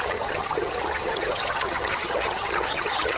Switzerland, Haute Nendaz - Bisse de Millieu - Bisse de Millieu
Near Haute Nendaz, Switzerland, there are breathtaking walks through nature.
This region is known for the bisses, small irrigation canals, running through untouched forests and alongside medieval paths.
23 May 2011, 12:46